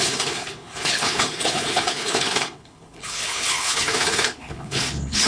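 Cordless drill running in bursts as it tightens hose clips on an air hose. There is one run of about two and a half seconds, a shorter run a little after two and a half seconds in, and a few brief bursts near the end.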